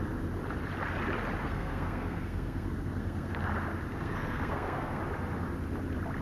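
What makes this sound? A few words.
lake waves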